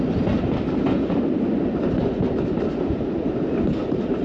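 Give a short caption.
Swanage Railway heritage train running along the line, its wheels clattering over the rail joints above a steady running noise.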